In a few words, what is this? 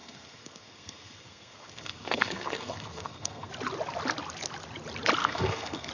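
kayak paddle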